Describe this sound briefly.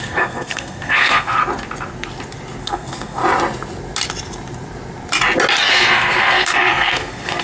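Handling noise: small plastic clicks and taps as a charging cable's plug is worked into a plastic wall-plug phone holder.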